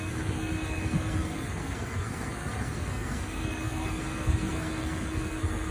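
Floodwater rushing down a flooded street in heavy rain: a steady rushing noise with a low rumble. A faint steady hum breaks off about one and a half seconds in and returns about three and a half seconds in.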